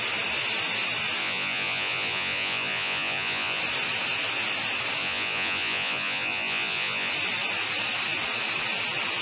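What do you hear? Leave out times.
Engine and rushing wind heard from the cockpit of a Sonerai I single-seat light aircraft in flight: a loud, unbroken drone that holds steady at cruise power.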